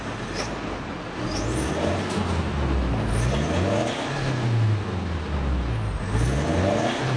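Mitsubishi Pajero Sport's 2.4-litre turbo-diesel engine running through its full aftermarket 'quiet-formula' exhaust system, revved up and down several times from idle.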